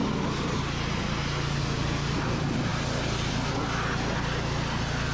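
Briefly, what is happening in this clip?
Pressure washer running steadily, a constant motor hum under the hiss of its water jet spraying against the truck's body and chassis.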